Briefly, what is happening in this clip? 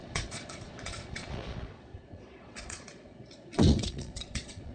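Plastic Lego bricks knocking and clattering.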